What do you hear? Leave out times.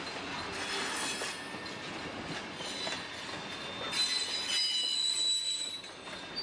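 Burlington Northern diesel freight train rolling past close by, with a steady rumble of wheels and cars and high-pitched wheel flange squeals coming and going on the curve.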